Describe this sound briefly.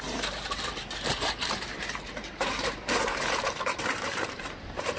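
Aluminium foil crinkling and crumpling as hands press and crimp it down around the rim of a cast iron skillet to make a lid. The crackles come irregularly throughout.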